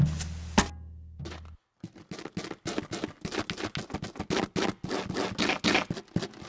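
Percussive film score. A low steady hum with a few knocks runs for the first second and a half. After a brief drop-out, a fast, irregular run of dry taps and clicks fills the rest, leading into a drum roll.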